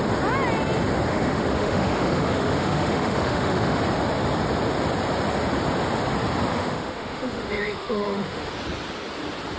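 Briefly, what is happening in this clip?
Surf washing onto a sandy beach.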